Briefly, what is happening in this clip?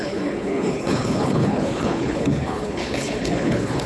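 Voices chattering in a large, echoing gym, with a ball bouncing sharply on the hardwood floor now and then.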